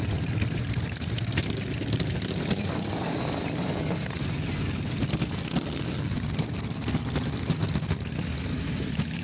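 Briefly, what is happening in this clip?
A large pack of motorcycles, Harley-Davidson V-twin cruisers and touring bikes among them, riding past close by in a steady stream: a loud, continuous rumble of many engines, with brief louder surges as individual bikes pass and rev.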